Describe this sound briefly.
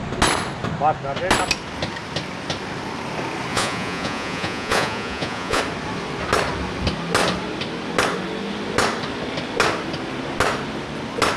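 Hand hammer striking a hot leaf-spring steel cleaver blank on an anvil.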